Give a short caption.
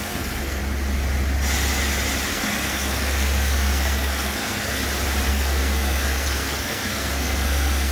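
Truck wash brush gantry at work.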